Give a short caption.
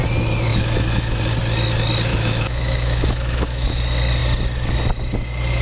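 Boat engine idling with the high whine of a cordless power tool cutting into a bluefin tuna's head, the whine wavering in pitch as the tool is worked.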